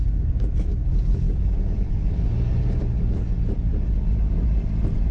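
Mitsubishi Pajero 4x4 driving over a snow-covered dirt track, heard from inside the cabin: a steady low rumble of engine and tyres, with a few faint knocks.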